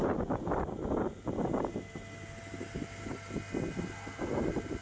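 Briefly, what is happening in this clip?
CAT M314 wheeled excavator running with a steady whine while its ripper tooth digs through soil and broken concrete of a fence foundation.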